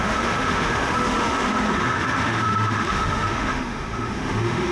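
Vauxhall Vivaro van's engine running as the van drives off, growing quieter over the last second or so. A thin steady whine sits above the engine sound.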